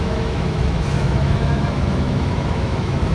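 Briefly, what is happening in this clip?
Interior of a CNG-powered Gillig Low Floor Plus transit bus under way.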